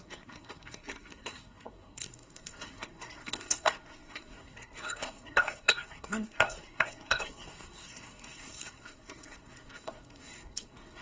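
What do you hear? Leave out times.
Metal cutlery clinking and scraping against a bowl.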